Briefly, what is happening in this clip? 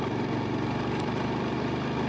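Kawasaki KLR650's single-cylinder four-stroke engine running under way at a steady road speed on gravel.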